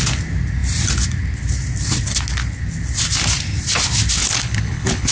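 Wooden pick scraping and prying at a dry clay block, with irregular small scratches and crumbling clicks as bits of clay break off; the loudest scrape comes near the end.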